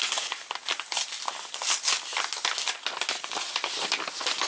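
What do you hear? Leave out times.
Crinkling and rustling of a printed gift packet being pulled open and unfolded by hand, a dense, irregular run of small crackles.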